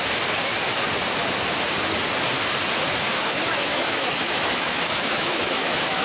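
Steady, even rush of the Kravice waterfalls, a tufa cascade on the Trebižat River pouring into its pool.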